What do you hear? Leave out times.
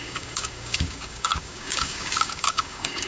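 Irregular light clicks and taps of plastic chassis parts and wires being handled on an RC rock-crawler chassis.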